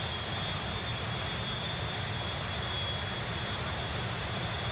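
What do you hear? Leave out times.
Jet truck's jet engine running steadily in place with its afterburner lit: a dense rumble with a high, steady whine over it.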